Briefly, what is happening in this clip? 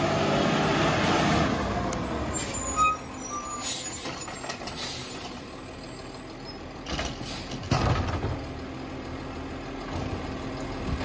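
Diesel engine of a CCC garbage truck with a Labrie Expert automated side-loader body, growing louder as the truck comes up and pulls to a stop, with air-brake hiss. A few sharp clanks follow as the grabber arm starts to work.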